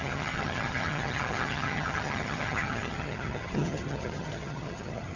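Water trickling and splashing steadily in a running fish quarantine tank. A single low thump about three seconds in.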